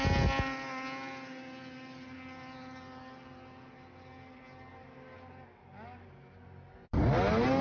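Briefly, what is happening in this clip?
Racing snowmobile engines at full throttle. A sled runs steadily.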